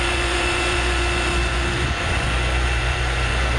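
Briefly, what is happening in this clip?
Align T-Rex 600ESP electric RC helicopter in flight, heard from a camera mounted on it: a steady high motor and gear whine and a lower hum over a strong low rumble of rotor wash and wind on the microphone, holding nearly the same pitch throughout.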